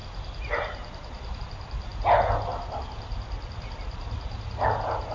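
A dog barking about four times, spaced a second or two apart, with the loudest bark in the middle. A steady low rumble runs underneath.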